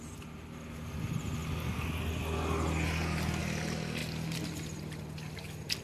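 A small engine hums steadily, growing louder to a peak about three seconds in and then fading away. A sharp click near the end, over light sloshing of hands in shallow water.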